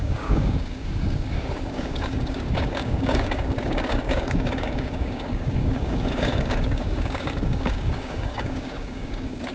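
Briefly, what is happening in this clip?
Mountain bike riding along a dirt trail: wind buffeting the camera microphone over the tyres' rolling noise, with frequent clicks and rattles as the bike goes over bumps.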